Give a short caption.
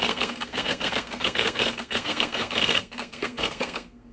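Typewriter keys clacking in a rapid run of clicks as the text is typed out.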